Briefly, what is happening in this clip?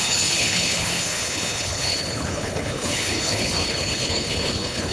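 Two passenger trains passing each other at speed on adjacent tracks, heard from an open coach doorway: a steady rushing clatter of steel wheels on rail joints.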